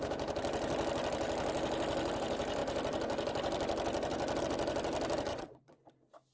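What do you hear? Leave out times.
Sewing machine running steadily at speed, free-motion stitching a thread outline with the fabric moved by hand.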